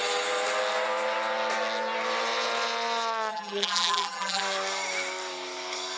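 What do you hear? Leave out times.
Radio-controlled aerobatic model airplane's engine running hard in flight. Its pitch climbs slowly.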